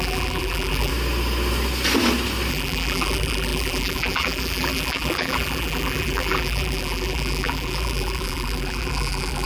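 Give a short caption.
JCB backhoe loader's diesel engine running steadily under load as the backhoe arm digs and swings soil, with a few short sharp knocks and clanks from the bucket and arm.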